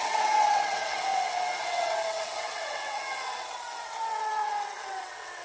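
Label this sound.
toy siren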